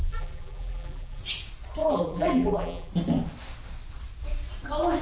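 Goat bleating softly: a few low, wavering calls starting about two seconds in, and another near the end.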